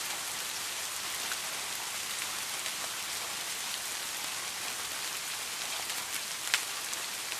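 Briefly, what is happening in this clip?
Steady rain falling, an even hiss dotted with many small drop ticks.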